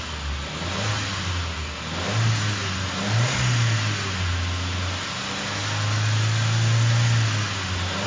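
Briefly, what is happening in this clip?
A 2014 VW Caddy Maxi's 1.2-litre turbo petrol four-cylinder revved repeatedly while parked, heard from inside the cabin.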